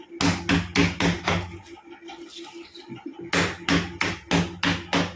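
Hand patting a self-adhesive plastic wallpaper sheet flat against a wall, in quick regular slaps: a short run of about five, a pause, then a steady run of about three a second from a little past halfway.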